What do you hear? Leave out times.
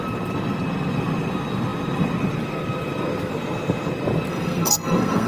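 Golf-cart-style resort shuttle driving along a paved road.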